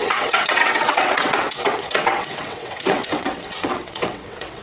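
Two Beyblade Burst spinning tops whirring and scraping in a plastic stadium, clacking sharply against each other and the stadium wall many times. The sound fades as the tops slow down.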